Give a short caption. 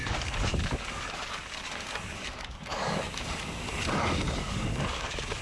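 Wind buffeting the microphone and tyres running over a dirt trail on a mountain-bike descent, with frequent short knocks and rattles from the bike over bumps.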